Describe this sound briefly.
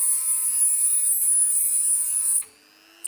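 Handheld rotary tool with a small abrasive grinding disc spinning up to a high whine and grinding through the rusted pivot rivet of antique scissors.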